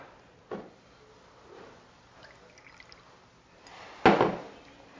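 Wet mouth sounds of eating kimchi close to a clip-on microphone: a short smack under a second in, then a loud wet slurp about four seconds in.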